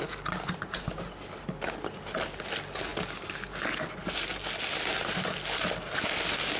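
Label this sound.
bubble wrap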